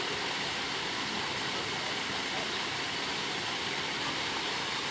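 Steady rush of falling water: an even hiss with no distinct knocks or splashes.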